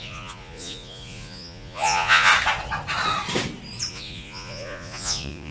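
Small birds chirping repeatedly, each call a short note falling in pitch. About two seconds in comes a louder rough noise lasting about a second and a half.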